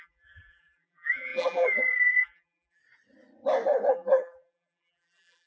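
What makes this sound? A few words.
dog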